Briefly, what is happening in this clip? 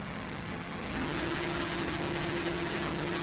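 Electric motor and propeller of a Max-Thrust Lightning 1500 RC glider heard from a camera on board.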